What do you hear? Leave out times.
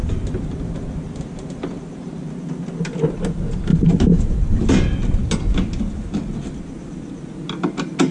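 Scattered clicks, taps and knocks of a screwdriver and stiff wires being worked inside a metal breaker panel, with stretches of low rumble that come and go.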